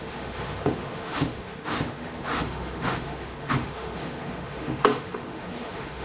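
Kitchen knife chopping a peeled potato into cubes on a wooden cutting board: faint knocks of the blade on the wood, about one every half second, the loudest a little past the middle.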